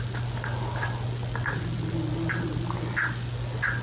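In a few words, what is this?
spray bottle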